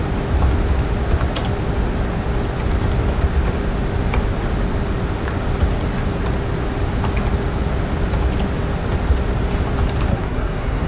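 Typing on a computer keyboard: short bursts of keystrokes with pauses between them, over a steady low hum.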